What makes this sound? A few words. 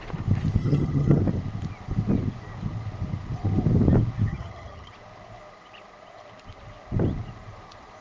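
vehicle engine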